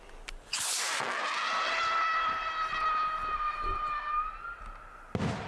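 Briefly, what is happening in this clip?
Whistling firework: a sudden hiss as it goes off.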